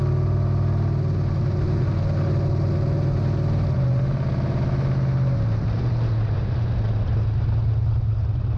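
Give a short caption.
Twin-turbo 427 cubic-inch LS-based V8 running steadily as the car drives along, a loud, deep drone with only small changes in pitch.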